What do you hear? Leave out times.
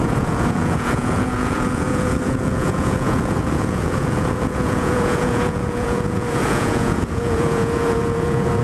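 Suzuki Hayabusa's inline-four engine revving up hard.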